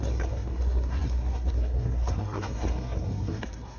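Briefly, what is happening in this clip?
Pot of oha soup simmering.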